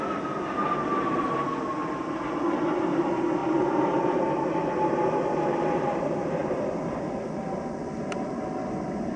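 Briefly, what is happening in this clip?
Jet aircraft flying past, likely Blue Impulse Kawasaki T-4 trainers: a jet roar swells to a peak and eases off while a high whine glides slowly down in pitch as the aircraft pass.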